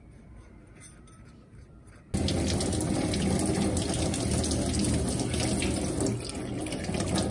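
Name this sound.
water tap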